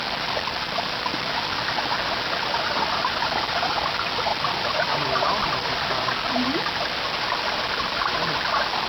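Shallow spring water trickling over gravel and between stones: a steady babble with many small bubbling gurgles.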